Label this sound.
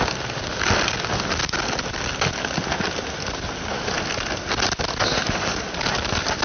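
plastic packet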